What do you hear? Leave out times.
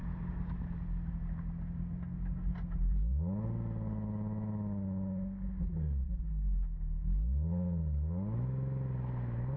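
Nissan 350Z's stock V6 exhaust heard at the tailpipe while driving: the engine note climbs and falls over and over as the revs change.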